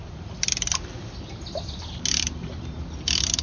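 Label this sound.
ratchet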